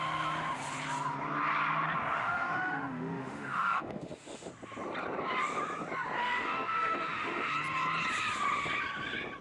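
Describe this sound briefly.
Ford Escort RS Cosworth's turbocharged two-litre four-cylinder driven hard, its revs rising and falling with several lifts off the throttle, while the tyres squeal loudly through the corners.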